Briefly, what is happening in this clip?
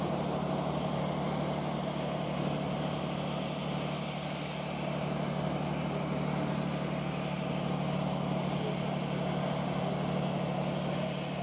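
Boeing 737 twin jet engines at idle thrust as the airliner taxis: a steady hum with a faint, thin whine above it.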